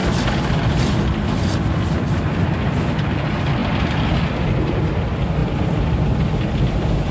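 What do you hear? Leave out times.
Automatic car wash heard from inside the car: water spraying onto the windshield and body over a steady low hum of the wash machinery.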